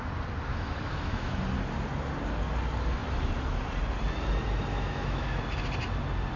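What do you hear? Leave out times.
Road traffic at a city junction.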